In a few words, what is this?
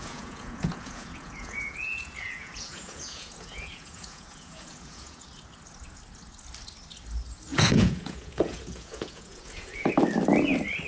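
golf club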